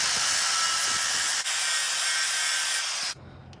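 Angle grinder grinding down a weld bead on the steel frame's step notch: a steady, high grinding noise that cuts off abruptly about three seconds in.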